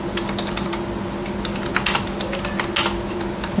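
Typing on a computer keyboard: light, scattered keystrokes, with two louder clicks about two and three seconds in.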